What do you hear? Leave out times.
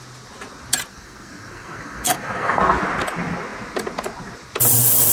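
Ultrasonic cleaner running in a degreaser bath.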